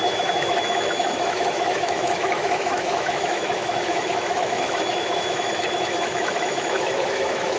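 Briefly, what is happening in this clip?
Shallow stream trickling and burbling over rocks, a steady watery rush.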